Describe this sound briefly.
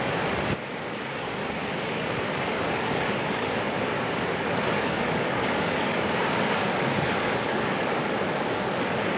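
Small, ankle- to knee-high ocean surf breaking and washing up the beach.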